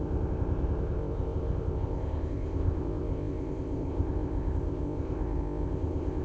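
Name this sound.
motorcycle engine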